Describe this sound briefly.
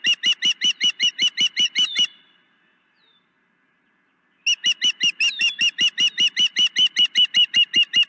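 Osprey calling from the nest.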